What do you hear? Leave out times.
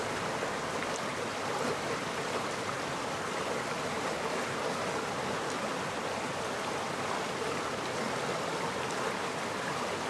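Running water of a stream, a steady, even rushing that does not change.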